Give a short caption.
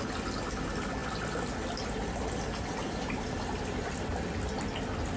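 Water trickling and dripping steadily into a small pond, with a constant patter of little drips.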